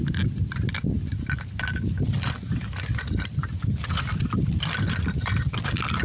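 Hollow plastic toy fruit and vegetable pieces clicking and clattering against each other as hands shuffle and pick them up, with many short sharp knocks over a steady low rumble.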